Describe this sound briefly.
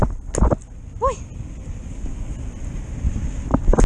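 Bicycle coasting downhill with wind rumbling on the microphone and sharp knocks and rattles as the bike jolts over the uneven road.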